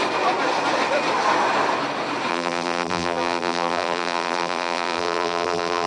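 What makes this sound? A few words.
truck engine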